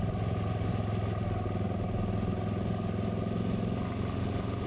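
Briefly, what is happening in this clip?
Motorcycle engine running under way.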